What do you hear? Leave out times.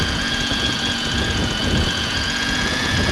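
Motorcycle engine pulling away.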